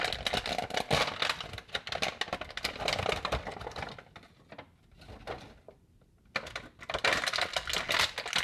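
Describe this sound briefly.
Plastic packaging crinkling and crackling in dense runs as a small toy pet is unwrapped by hand.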